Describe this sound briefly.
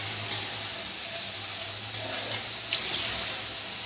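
A hand squishing and stirring wet rice batter in a steel bowl, soft wet squelching, over a steady low hum and hiss.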